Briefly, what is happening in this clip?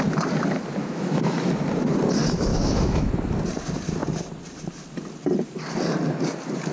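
Camera handling noise: clothing rubbing and bumping against the microphone, with a rough rumble and many scattered knocks and clicks. Plastic rustles in among it.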